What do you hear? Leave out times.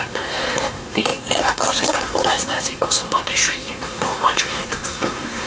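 Close-up whispered speech in French, a young male voice whispering softly and steadily to the microphone.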